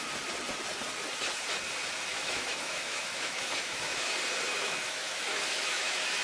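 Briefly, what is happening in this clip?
Bagged canister vacuum cleaner on its most powerful setting.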